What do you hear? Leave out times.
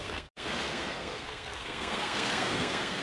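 Small waves washing on a sandy shore, with wind rushing over the microphone.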